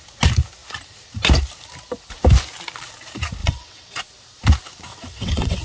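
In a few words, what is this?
chopping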